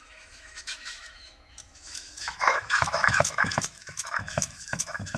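Stone roller (nora) grinding boiled banana flower on a flat grinding stone (shil): faint wet squishing at first, then from about halfway a quick run of rhythmic scraping, crushing strokes.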